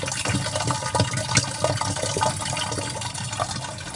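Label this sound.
running water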